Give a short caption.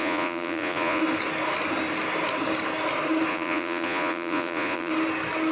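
Electric hand mixer running steadily, its beaters whisking raw eggs in a steel bowl.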